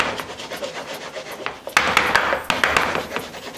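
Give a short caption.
Cake pan full of batter being shaken and knocked down to level the batter.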